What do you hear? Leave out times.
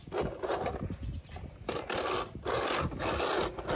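Plastic toy fire rescue truck pushed by hand over rough concrete, its wheels rolling and scraping in short irregular bursts.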